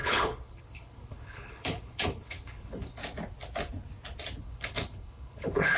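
Scattered light clicks and taps of small hand tools and metal parts being worked at a dirt bike's handlebar clutch lever, with a short rasp about five and a half seconds in and a sharp click just before the end.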